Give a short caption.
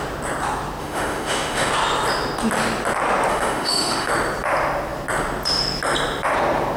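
Table tennis rally.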